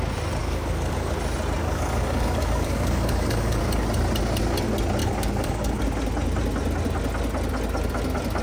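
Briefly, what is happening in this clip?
Diesel tractor engines running with a low, steady rumble.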